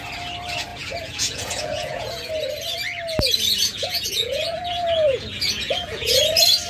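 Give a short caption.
Doves cooing.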